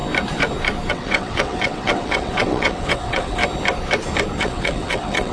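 A steady, rapid ticking, about five even ticks a second.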